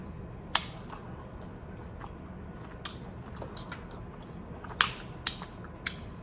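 Close mouth sounds of a person eating saucy barbecue chicken with her fingers: about half a dozen sharp, wet smacks and clicks of chewing and finger-licking, spread out over a faint steady background.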